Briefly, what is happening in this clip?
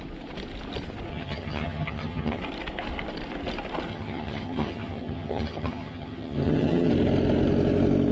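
Bicycle rolling over a rough dirt track: tyre noise and small rattles and clicks, with wind on the microphone.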